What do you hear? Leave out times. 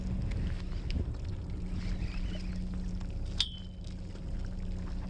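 A fishing boat's engine running steadily, a low hum that does not change, with a few light clicks scattered through it.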